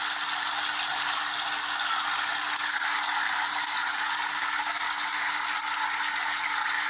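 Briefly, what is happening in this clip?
Many thin streams of water falling from the spillways of a two-tier tabletop waterfall fountain into the basins below, a steady splashing.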